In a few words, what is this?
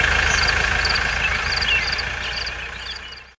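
tractor engine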